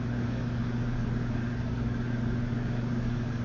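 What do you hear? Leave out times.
Steady low hum that does not change, with a few faint short noises over it.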